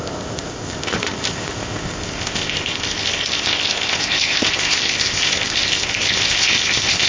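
Hot oil in a large pot over a wood fire sizzling and crackling as breaded pieces are dropped in to deep-fry; the sizzle swells about two and a half seconds in and stays dense. A few sharp clicks come before it.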